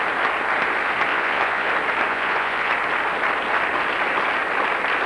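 Audience applauding, many people clapping at once in a steady, unbroken wash of applause.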